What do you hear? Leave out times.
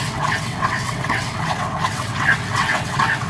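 A metal fork beating sugar into beaten eggs in a plastic mixing bowl.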